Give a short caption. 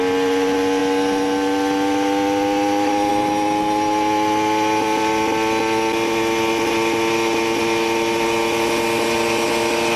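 Simson moped's two-stroke engine running hard under way.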